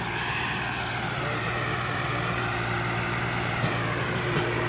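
Swaraj 744 tractor's three-cylinder diesel engine running under load as it moves a loaded stone trolley over mud, its pitch dipping and then rising again. Two light knocks come near the end.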